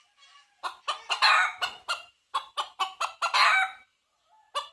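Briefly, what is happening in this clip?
Red junglefowl rooster calling over and over.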